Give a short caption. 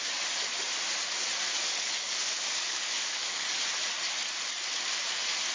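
Heavy monsoon downpour: a loud, steady hiss of rain that runs on without a break.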